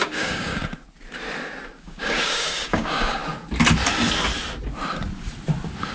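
Rustling and handling noise with a few short knocks and clicks, as someone carrying a bag goes out through a hotel room door into a corridor.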